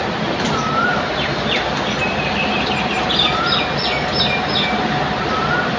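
Small birds chirping: a short rising-and-falling note that repeats every second or two, and a run of quick, higher notes in the middle. Under them runs a steady low rumble of outdoor background noise.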